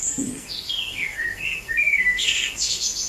Dawn Chorus recorded in Wicklow, Ireland.